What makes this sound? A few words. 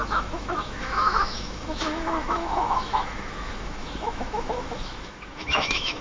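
chicken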